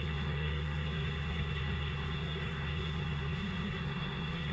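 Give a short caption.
Align T-Rex 550 electric RC helicopter in flight, heard from its own onboard camera. Its motor, gears and main rotor give a loud, steady whine over a low hum, at a nearly unchanging pitch.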